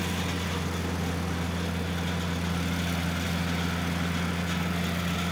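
Combine harvester's diesel engine running steadily, a constant low drone that does not change.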